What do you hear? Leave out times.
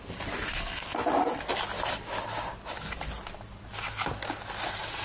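Hands handling and turning over a cardboard product box: faint, irregular rustling and scraping of fingers on the card, with light taps and clicks.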